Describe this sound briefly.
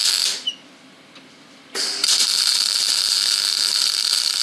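MIG welder welding a steel chassis joint in short runs.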